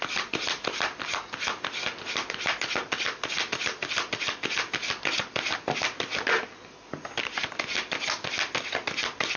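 Deck of tarot cards shuffled by hand: a quick run of soft card slaps and clicks, about five a second, with a louder slap and a short pause about six and a half seconds in.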